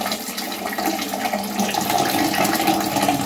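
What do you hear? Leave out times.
A stream of hot soda-crystal solution pouring steadily from an electric kettle into the standing water of a toilet bowl, splashing as it lands.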